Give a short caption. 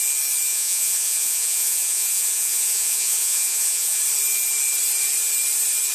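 Ryobi angle grinder switched on, spinning up, and grinding the cutting edge of a steel lawn mower blade: a steady motor whine over a harsh grinding hiss, sharpening an edge that had worn too rounded off.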